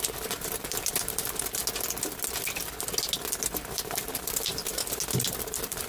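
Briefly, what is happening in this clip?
Raindrops tapping irregularly on window glass, many close, sharp ticks.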